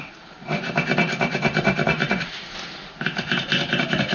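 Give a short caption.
Pencil rubbed rapidly back and forth over masking tape stuck on a car hubcap badge, taking a rubbing to bring out the badge's outline for cutting.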